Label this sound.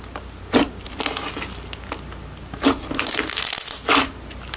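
slime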